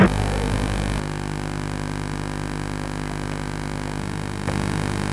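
Steady electrical hum with faint hiss and no other sound, the background noise of an old video tape recording. It drops slightly about a second in and rises a little near five seconds.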